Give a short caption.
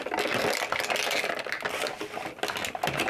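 Cardboard advent calendar doors being bent, pulled and torn by hand, a dense run of crinkling, rustling and tearing as a stuck item is worked out of its compartment.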